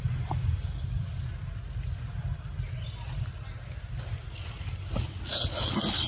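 Outdoor forest ambience: a thin, steady high-pitched insect drone over a low rumble, broken about five and a half seconds in by a brief rustle with a sharp click.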